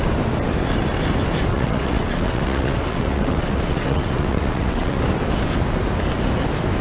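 Pencil shading on drawing paper: short, quick scratching strokes in repeated runs, over a steady low background hum.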